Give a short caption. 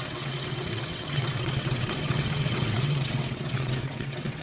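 A small electric motor driving a homemade magnet-coupled crankshaft rig with heavy spinning flywheel discs, running with a steady mechanical whir and fast ticking.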